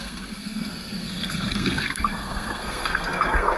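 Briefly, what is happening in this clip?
A scuba diver's breathing gear heard underwater: gurgling and bubbling.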